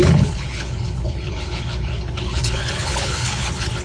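A short burst of voice in the first half-second, then a steady low rumble aboard a boat.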